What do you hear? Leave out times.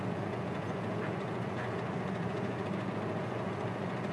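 Balboa Island ferry's engine idling steadily.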